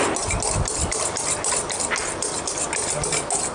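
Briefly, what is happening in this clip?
Wire balloon whisk beating egg whites in a stainless steel bowl.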